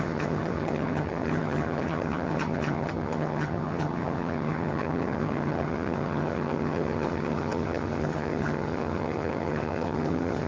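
Gauge 1 model train wheels running over the track, an uneven run of sharp clicks over a steady rolling rumble, heard from a camera riding on the moving train. The clicks come thickest in the first half and thin out later.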